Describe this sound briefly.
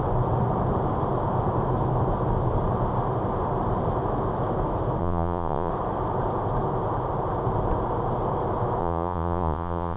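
Steady tyre and road noise with engine hum from a car cruising at motorway speed, heard from inside the cabin.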